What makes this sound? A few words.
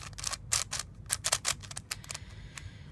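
puzzle cube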